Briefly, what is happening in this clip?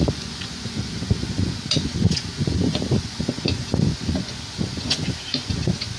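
Close handling and table noise: irregular low knocks and rubbing, with light clicks of a metal fork against a plate.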